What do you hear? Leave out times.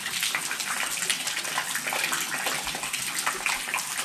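Water trickling and dripping: a steady splashing with many small drips.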